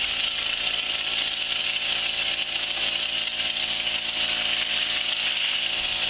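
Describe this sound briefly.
Cetec BIGTEX texture sprayer at work: the spray gun's steady hiss of compressed air driving texture coating out of a 7 mm nozzle, over a steady machine hum with several fixed tones.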